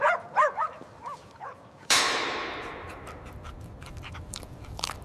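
Puppies making about six short, high calls in quick succession. About two seconds in comes a sudden loud metallic clang that rings out with a long echo and fades over a low steady hum.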